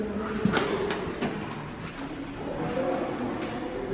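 A few light footsteps on a wooden floor in a small room, over faint background sound.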